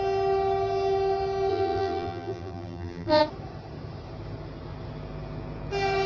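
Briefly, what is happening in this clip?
Train horn sounding as the train pulls out.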